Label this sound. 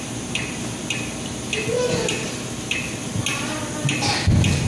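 ticking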